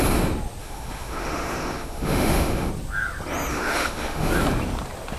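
Wind gusting on the microphone, with a faint high bird call that repeats about every two seconds.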